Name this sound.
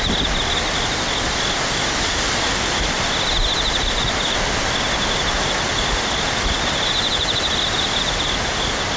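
insects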